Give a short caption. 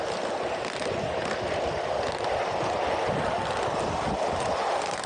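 Ride-on miniature train rolling along its track: a steady rumble of wheels on rail, with frequent sharp clicks as the wheels pass over the rail joints.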